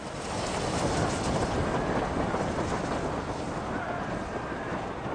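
Steam train running past, a steady rumble and rattle of the wheels on the rails that swells over the first second and then holds.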